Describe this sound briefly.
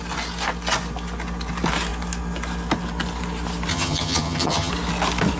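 Toy packaging being handled and opened: a cardboard box and its card insert and plastic wrappers giving scattered clicks and rustles.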